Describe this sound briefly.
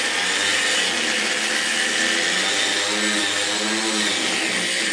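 Corded electric sander with a round pad working along a rough wooden plank.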